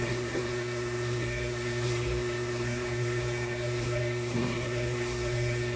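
Steady electrical hum made of several constant tones, unchanged throughout.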